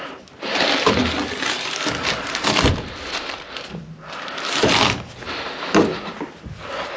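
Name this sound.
breathing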